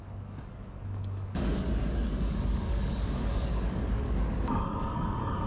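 Low rumble of city street traffic with a tram nearby. About four and a half seconds in, it changes to the ride inside a moving public-transport vehicle, with a steady high whine over the rumble.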